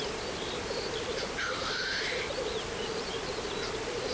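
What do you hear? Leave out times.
Black grouse males at a lek: a continuous low bubbling coo.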